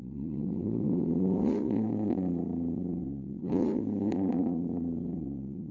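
2014 Chevrolet Silverado's 6.2-litre V8 through a straight-piped exhaust with no muffler or resonator, revved twice from idle with the truck standing still. The first rev climbs and falls over about three seconds; the second is a sharper blip about three and a half seconds in. A few sharp crackles come as the revs drop, and it settles back to idle near the end.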